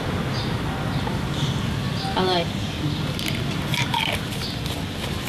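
Steady low background hiss of an outdoor set, with a brief faint voice about two seconds in and a few small sharp clicks about a second later.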